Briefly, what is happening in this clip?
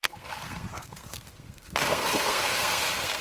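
Water splashing and sloshing as a yellow Labrador retriever goes into and swims through a pond.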